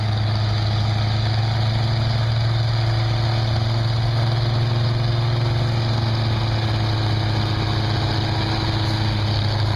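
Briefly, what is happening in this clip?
Tractor engine running steadily at high revs while pulling a weight sled: a loud, even, low drone with little change in pitch.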